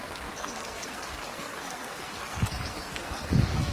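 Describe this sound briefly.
Shallow, stony river flowing steadily over rocks, an even rushing of water.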